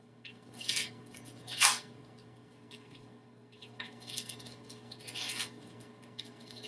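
Papers rustling and a pen scratching on paper: a string of short, scratchy rustles, the loudest about one and a half seconds in, over a faint steady hum.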